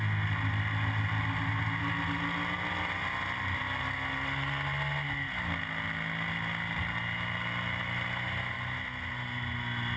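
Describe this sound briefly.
Onboard sound of a classic BMW racing sidecar outfit's engine pulling hard at high revs, its pitch rising and falling through the gears.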